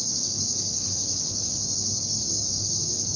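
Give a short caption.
A steady, high, continuous chorus of insects, typical of crickets, that neither starts nor stops.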